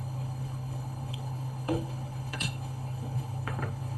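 Kitchen tongs clinking twice, a little under two seconds in and again about half a second later, over a steady low hum.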